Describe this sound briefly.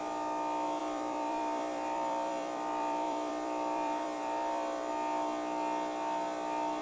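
Two small DC motors standing in for a Mercedes W124's fuel pumps, running with a steady whine through the MAS relay.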